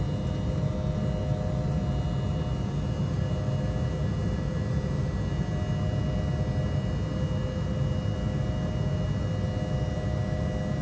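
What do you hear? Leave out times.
Cabin noise of an Embraer E170 climbing after takeoff: a steady low roar of rushing air and its GE CF34 turbofan engines, with a few constant whining tones held over it.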